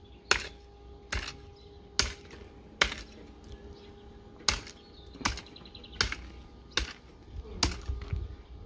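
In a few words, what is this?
hoe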